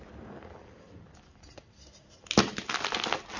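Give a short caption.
Hands squeezing loose gym chalk powder with soft crunches.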